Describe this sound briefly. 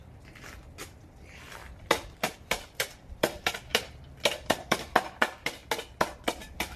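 Snow shovel blade chopping at a glaze of ice on pavement.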